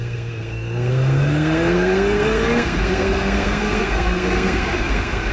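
Sport motorcycle engine accelerating hard: its pitch climbs steadily, drops sharply at an upshift about two and a half seconds in, then pulls on in the higher gear, over a steady rush of wind noise.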